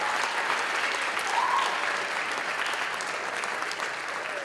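Audience and cast applauding, a dense clatter of many hands clapping that slowly dies down, with a voice briefly heard above it.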